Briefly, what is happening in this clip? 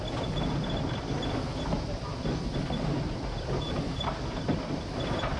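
Pennsylvania Railroad 0-6-0 steam locomotive rolling along the track, heard up close at its running gear: a steady clatter of wheels on rail with many irregular knocks and clicks.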